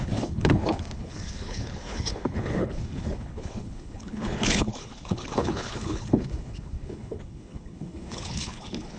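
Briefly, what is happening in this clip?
Wind rumbling on the microphone over water splashing and scattered knocks, as a hooked kingfish thrashes at the surface beside a sit-on-top kayak.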